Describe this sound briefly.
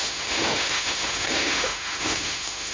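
Dry fallen leaves crunching and rustling underfoot, with a dead branch dragged through the leaf litter, in irregular crackles and short sharp snaps.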